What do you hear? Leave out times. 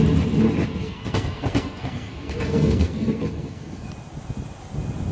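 HCMT (High Capacity Metro Train) electric suburban train passing close by: its wheels clatter over the rail joints in a steady repeating rhythm with many sharp clicks, and a steady high whine runs through most of the pass.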